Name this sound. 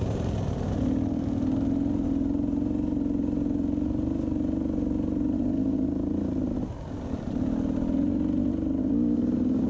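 dirt bike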